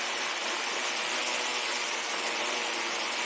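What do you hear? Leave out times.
Paramotor engine and propeller running steadily in flight under a strong rush of air.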